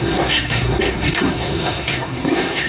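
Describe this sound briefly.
Groundnuts being stirred with garri in a large aluminium pot: repeated, irregular scraping and rattling strokes of the stirrer and the dry nuts against the pot, as the groundnuts dry-fry in the garri.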